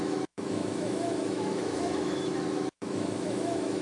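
Street sound from a phone recording: a motor vehicle engine running steadily, with faint voices. The audio drops out completely twice, briefly.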